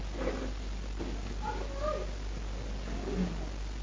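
Several short, high-pitched mewing calls, each gliding up and down in pitch, scattered through a quiet room over a low steady hum.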